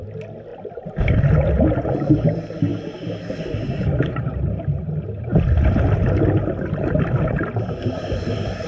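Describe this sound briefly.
Scuba diver breathing through a regulator, heard underwater.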